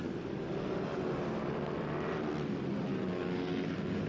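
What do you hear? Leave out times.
Several small racing minibikes' engines revving hard as they race past, overlapping. The pitch climbs and drops back again and again.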